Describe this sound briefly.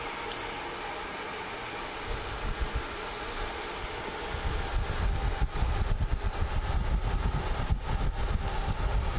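A blower runs with a steady whooshing hiss and faint hum.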